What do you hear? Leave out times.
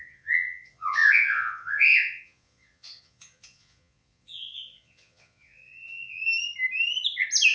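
White-rumped shama singing in bursts of varied whistled phrases and fast chattering notes, with short pauses between bursts.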